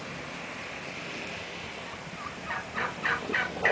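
Wild turkeys calling. After a quiet first two-thirds, a run of short calls starts, about three a second, and keeps going.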